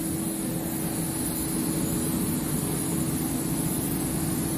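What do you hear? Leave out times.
Machinery of an automatic spray-painting line running steadily: a continuous hum with one strong steady tone and a faint high whine, the tone wavering briefly a few times.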